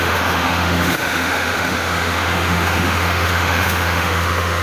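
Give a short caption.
Hart 40-volt brushless cordless push mower running steadily with a low electric hum and the rush of its spinning blade. Its deck is lowered to vacuum grass clippings and dirt off brick pavers.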